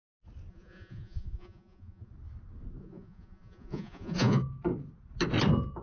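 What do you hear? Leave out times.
The freshly greased door latch and handle linkage of a 1973 GMC truck's driver door, worked over and over.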